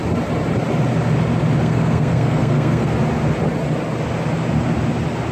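Many electric fans running together, a row of box fans and pedestal fans, giving a steady rush of moving air with a low motor hum beneath it.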